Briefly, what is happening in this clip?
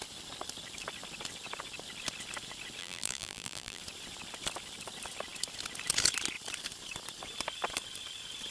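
Scattered light clicks, taps and scraping of hand work on an ATV, with a faint steady high whine for parts of the time.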